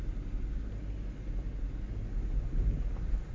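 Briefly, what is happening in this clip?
Steady low road and engine rumble of a car driving slowly, heard inside its cabin.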